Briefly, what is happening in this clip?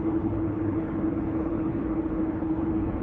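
Boeing 787-9 jet engines running at idle as the airliner taxis: a steady hum with one constant, unchanging tone.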